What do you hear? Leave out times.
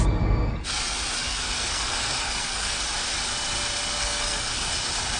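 Power-driven abrasive wheels spinning against a cast metal sword blade. First a loud rumbling grind with hiss that cuts in and out.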